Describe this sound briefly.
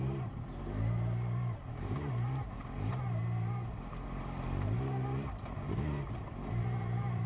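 Engine of a 2016 Yamaha YXZ1000R SE side-by-side, a 998 cc three-cylinder, heard from inside the cab.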